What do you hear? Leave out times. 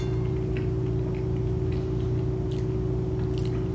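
A person eating a sandwich and chips: quiet chewing and small crunches.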